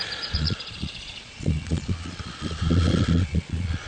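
Wind buffeting a handheld phone microphone in uneven gusts, loudest about three seconds in. Over it, a bird sings a quick run of high notes in the first second or so.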